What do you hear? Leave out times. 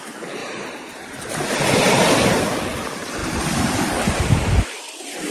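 Lake waves washing onto a sandy shore, with wind gusting on the microphone.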